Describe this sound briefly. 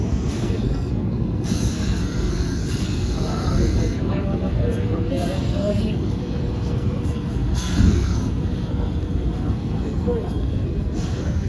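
Interior running noise of a moving Vande Bharat Express coach.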